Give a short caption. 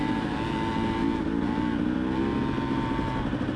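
Dirt bike engine running at part throttle.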